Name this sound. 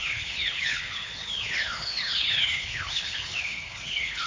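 animal calls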